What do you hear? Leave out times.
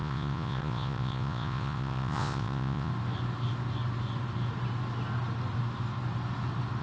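Outdoor arena ambience under a steady low hum, with faint background voices and a few sharp clicks.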